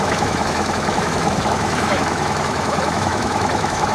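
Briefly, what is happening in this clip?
Motorboat engine running steadily at low revs while towing an inflatable ring.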